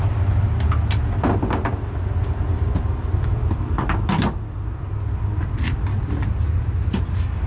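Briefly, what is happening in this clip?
Scattered knocks and clatter of gear being shifted about on the plywood floor of a cargo trailer.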